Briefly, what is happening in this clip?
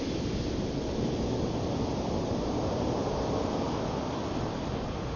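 Ocean waves breaking and washing up a sand beach, rising and falling in several long swells.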